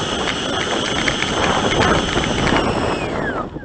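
RC plane's motor running at a steady high whine over a rushing of air, then throttled back near the end, its pitch falling as it winds down.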